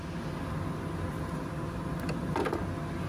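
Steady low background hum, with a short, sharp clatter about two and a half seconds in as a hand works among the parts in the car's engine bay.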